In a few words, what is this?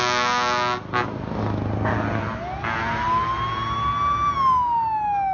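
truck horn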